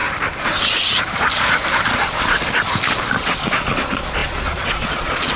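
Hunting dog panting, with rustling and footsteps in dry grass.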